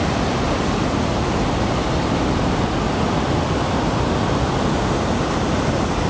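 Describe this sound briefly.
A large waterfall in heavy flow, a great volume of water pouring over a stone weir into the river below, heard close up as a loud, steady rush.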